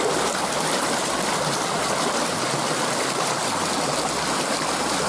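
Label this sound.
creek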